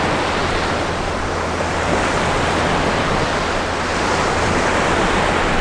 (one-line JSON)
{"title": "Colleville-Montgomery, France - Colleville 's beach", "date": "2016-05-01 16:49:00", "description": "Little waves in front on the sea, calm weather, Colleville-Montgomery, Normandie, France with Zoom H6", "latitude": "49.29", "longitude": "-0.29", "timezone": "Europe/Paris"}